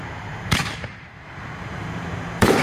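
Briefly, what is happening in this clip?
A 1.5-inch canister firework shell being fired.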